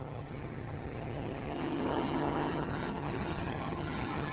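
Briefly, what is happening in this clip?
Freight train of empty double-deck car-carrier wagons passing over a level crossing, wheels running on the rails.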